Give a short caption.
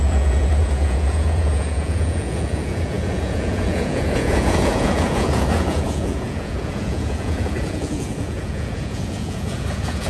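Freight train cars, gondolas and tank cars, rolling past: a steady rumble with the rhythmic clickety-clack of wheels over rail joints.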